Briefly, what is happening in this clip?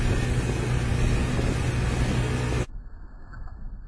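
Outboard motor running hard as the boat speeds over choppy water, with the rush of wind and water.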